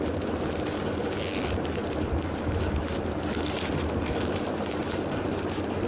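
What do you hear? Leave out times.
Clear plastic packaging crinkling and crackling as packets of plastic table covers are handled and turned over, in irregular bursts with a couple of louder crunches.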